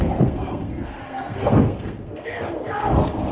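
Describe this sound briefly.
Crowd shouting and yelling over a wrestling brawl, with several thuds of strikes and bodies landing in the ring.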